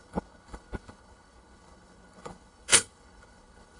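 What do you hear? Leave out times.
A pocket lighter being struck to light a cigarette.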